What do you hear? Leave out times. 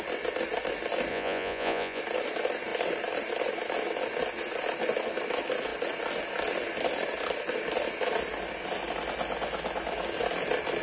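Electric hand mixer running steadily as its beaters whisk pancake batter in a bowl.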